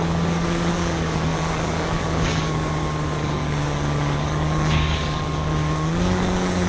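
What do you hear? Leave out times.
Electric motor and propeller of a Multiplex AcroMaster RC plane running, heard from a camera on the wing with air rushing over the microphone.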